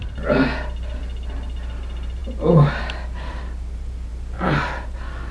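A man groaning and gasping in pain, three short groans about two seconds apart, as if from a blow to the ribs.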